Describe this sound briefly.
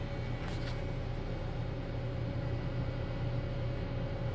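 Steady machine hum with a few held tones.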